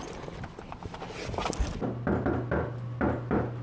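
Knocking on a door: three quick knocks, then two more, in a small room with a steady low hum. Before the knocks there are light clicks and handling noise.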